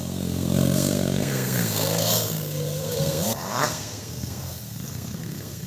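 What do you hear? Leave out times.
Dirt bike engines running on a track, their pitch rising and falling as they rev up and back off.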